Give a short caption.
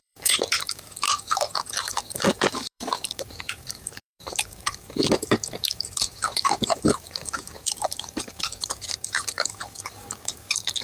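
Close-miked biting and chewing of crunchy, chalky clay-like pieces coated in a wet creamy paste, with many sharp, irregular crunches.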